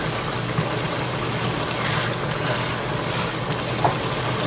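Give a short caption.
Chicken and bora beans simmering in sauce in a non-stick skillet, bubbling and sizzling steadily as the sauce cooks down.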